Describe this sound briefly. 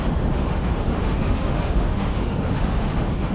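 Steady wind buffeting the microphone held out of a moving express train coach, over the running noise of the train on the rails.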